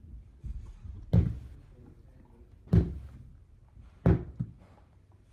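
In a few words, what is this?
toy ball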